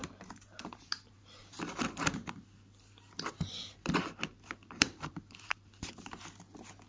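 Irregular scuffing, rustling and clicking handling noise as a phone is moved close over carpet, in short clusters with brief pauses.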